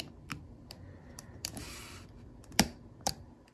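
Hard plastic parts of a Transformers Sandstorm action figure being handled and snapped into place during transformation: a scattered series of sharp clicks, the loudest two a little after two and a half seconds in, with a brief scrape of plastic sliding on plastic about halfway through.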